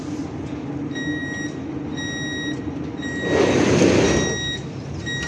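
Siemens Inspiro metro train's door-closing warning: a high beep repeated about once a second, each beep about half a second long, over a steady low hum. A loud rush of noise swells and fades around the middle, and a sharp thump comes near the end.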